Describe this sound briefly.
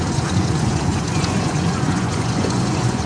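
Harbour ambience: a steady low rumble of boat engines on the water, mixed with a light wash of water.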